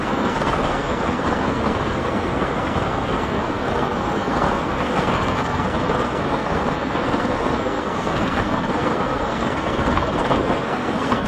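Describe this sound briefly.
Onboard sound of an RC car driving over a gravel path: a steady, loud crunching rattle of its tyres on the gravel, with the motor's pitch rising and falling as it speeds up and slows.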